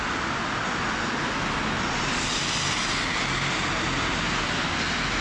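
Steady road traffic noise on a wet city street, swelling about two and a half seconds in as tyre hiss from a passing car.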